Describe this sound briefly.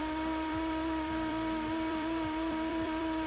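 Dodds C48J drawer clamp's air motor running steadily, driving the clamp head open along its ball screw: a steady whine over air hiss that starts and stops abruptly.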